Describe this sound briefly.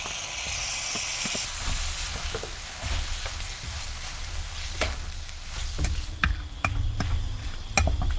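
Chopped aromatics and chilli sizzling in hot oil in a steel wok, with a metal spatula scraping and clicking against the pan as it stirs.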